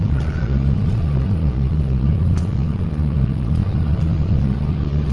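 Steady low hum of room background noise, with a few faint light ticks.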